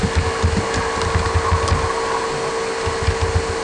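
A steady low hum with a scatter of irregular soft low thumps, heard over a video call's audio line.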